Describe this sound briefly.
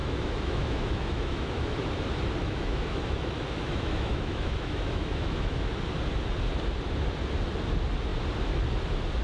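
Choppy ocean surf breaking on a beach in a steady rush, with onshore wind rumbling on the microphone.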